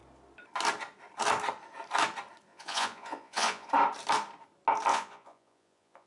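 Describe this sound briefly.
A plastic bag crinkling in two spells as dried shrimp and salted kelp are shaken out of it into ceramic bowls, after a run of about eight short rustling strokes.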